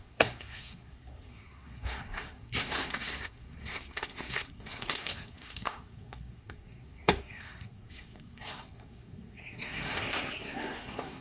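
A few sharp knocks, three standing out, with rustling of dry leaves and brush in between. Near the end a faint high steady tone sounds over a longer stretch of rustling.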